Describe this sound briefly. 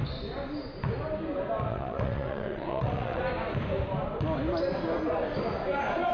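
A basketball bouncing with short thuds on a hardwood gym floor during play, under steady echoing chatter of players and spectators in a large gymnasium.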